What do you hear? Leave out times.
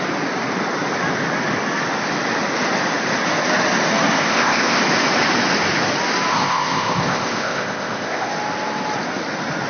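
White water rushing through a concrete artificial slalom course channel.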